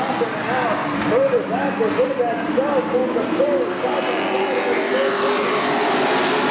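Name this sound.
race trucks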